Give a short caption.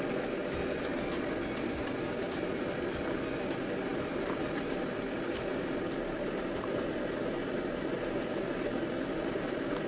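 Steady roar of a stove burner heating the cooking pot.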